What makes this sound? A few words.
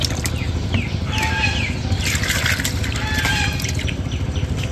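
water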